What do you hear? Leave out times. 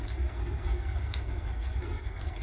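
Scattered small clicks and ticks of fingers bending the thin metal connector tabs on a replacement circuit board in a Makita 18 V battery and handling its plastic case, over a steady low rumble.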